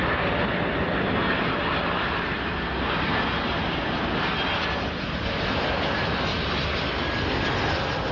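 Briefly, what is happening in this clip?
Boeing 747-451's four turbofan engines on landing approach: a steady loud jet roar with a thin high whine that slowly falls in pitch.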